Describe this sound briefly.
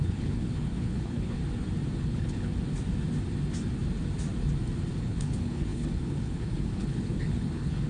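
Steady low rumble inside the cabin of an Airbus A320-200 as the airliner taxis with its engines at low power, with a few faint clicks.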